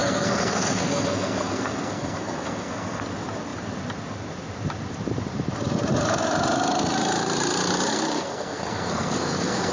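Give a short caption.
Go-kart engines running around the track, revving up and easing off in repeated waves as karts accelerate out of corners and pass by, each surge rising in pitch.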